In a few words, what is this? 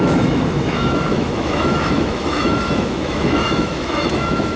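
train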